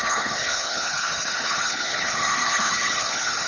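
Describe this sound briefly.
Sculpfun S30 Pro diode laser engraver running while engraving plywood: a steady hiss of blowing air from its fans, with a few faint steady tones under it.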